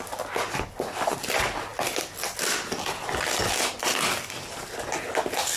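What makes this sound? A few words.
cardboard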